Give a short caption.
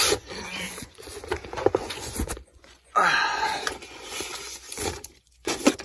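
A person belly-crawling over gravel in a crawlspace: irregular bursts of scraping and rustling from body and clothing dragging over the stones, with short pauses between moves and a few sharp clicks.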